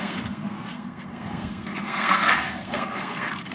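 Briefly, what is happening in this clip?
Metal-bladed spade (siam) striking and scraping hard, dry paddy soil while digging out a rice-field crab burrow.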